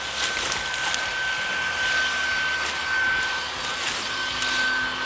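Bee vacuum running steadily, its motor giving a steady high whine over a rush of air, as it draws bees off the branches. A few sharp ticks sound along with it.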